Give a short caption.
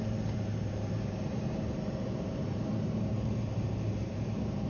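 Cabin noise of a Bombardier CRJ regional jet climbing out after takeoff: the steady drone of its twin turbofan engines and the airflow, with a low hum and a thin high whine held steady above it.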